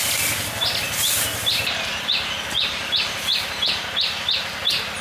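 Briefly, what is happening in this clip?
Outdoor rural ambience.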